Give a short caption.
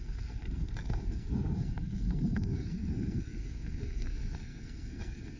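Mountain bike riding fast over rocky dirt singletrack: wind rumbles steadily on the camera's microphone, and the tyres on gravel and the bike's chain and parts rattle in frequent sharp clicks.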